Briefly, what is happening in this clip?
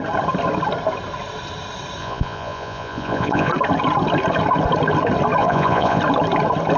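Underwater bubbling from a scuba diver's exhaled breath through the regulator: crackling bubble streams in long stretches, with quieter gaps between.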